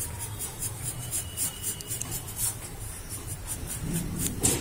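Graphite pencil sketching on drawing paper: faint, light scratchy strokes, a little louder near the end.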